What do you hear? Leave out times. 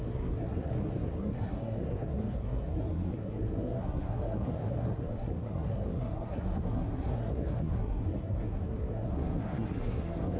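Steady wind noise on the microphone, with low road rumble from a moving car.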